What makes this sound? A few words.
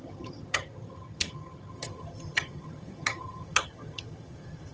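slime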